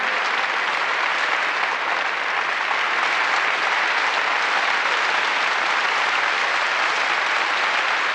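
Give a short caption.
Large audience applauding steadily, a dense even clapping that does not build or fade.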